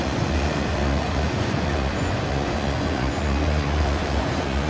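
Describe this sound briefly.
Autorack freight cars rolling past.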